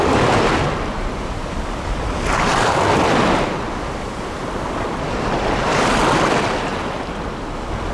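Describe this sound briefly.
Ocean surf breaking on a sandy beach.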